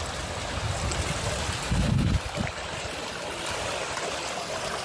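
Steady rush and trickle of water running at a canal lock, with one brief low rumble about two seconds in.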